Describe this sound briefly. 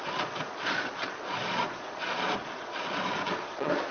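A small hand chisel paring and scraping wood at the corner of a joint, in a run of short, irregular scraping strokes with small ticks.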